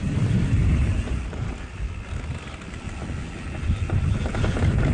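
Mondraker Level R e-mountain bike rolling down a dirt forest trail: a continuous, uneven rumble and rattle of tyres and frame over the ground, with a few sharper knocks near the end.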